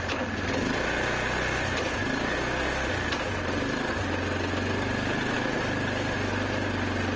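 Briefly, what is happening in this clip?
Bashan 250 quad engine running steadily in gear with the rear wheels off, its rear drive turning freely with no load on it, a steady high whine over the engine note.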